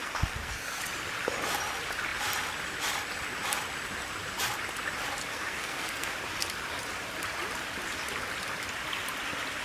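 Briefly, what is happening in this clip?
Steady rushing background noise.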